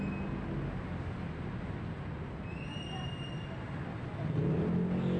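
Steady rumble of busy city-street traffic, with a short high squeal a few seconds in and a deeper vehicle drone that swells louder near the end.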